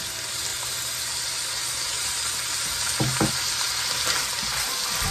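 Sweet corn, carrots and peas sizzling steadily as they fry in oil in a wok, with two light knocks about three seconds in.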